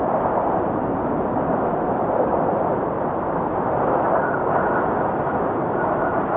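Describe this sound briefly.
Steady rushing wind ambience, an even noise with no tune or beat in it.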